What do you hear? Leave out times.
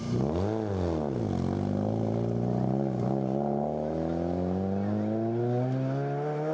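Ford Fiesta rally car's engine pulling away out of a tight bend.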